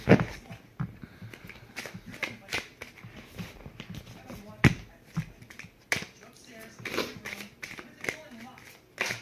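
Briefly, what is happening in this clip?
Tarot cards being shuffled and handled, giving irregular sharp snaps and flicks throughout.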